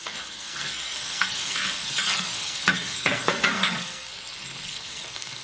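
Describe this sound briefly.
Dried turnip and pork stir-frying in a large wok.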